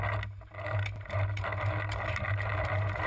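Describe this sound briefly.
Rough, loud rustling and jostling noise from a camera mounted on a paintball marker while the player runs to cover.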